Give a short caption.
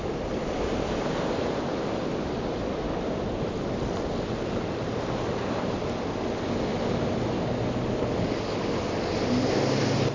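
Waves and surf breaking, with wind buffeting the microphone.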